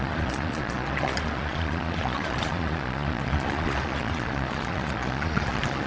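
Steady rush of a shallow river running over a rocky bed, with faint scattered ticks of water.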